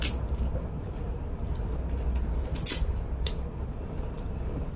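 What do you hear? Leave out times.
Close-up mouth sounds of eating rice and fish curry by hand: wet lip smacks and clicks while chewing.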